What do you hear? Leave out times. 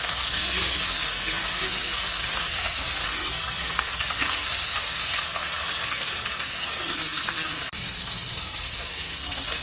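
Hilsa fish heads frying in hot oil in a steel karahi: a steady sizzle, with light stirring from a metal spatula.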